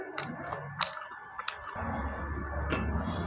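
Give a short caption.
Mouth clicks and smacks of someone chewing watery panta bhat eaten by hand.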